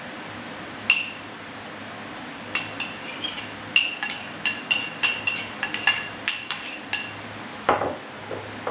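Metal spoon clinking and scraping against a bowl as scrambled egg is knocked out onto a plate: a single tap, then a quick run of about a dozen sharp ringing taps from about two and a half seconds in, a duller scrape and a few more clinks near the end.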